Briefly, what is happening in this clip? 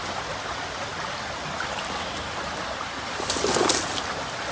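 River water flowing and rippling steadily past the bank, with a few brief clicks and knocks along the way.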